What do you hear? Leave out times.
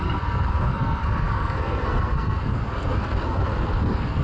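Motorcycle engine running steadily while ridden, heavily masked by wind buffeting the microphone.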